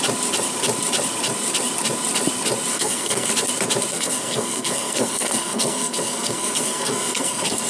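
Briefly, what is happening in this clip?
All-in-one office printer printing pages.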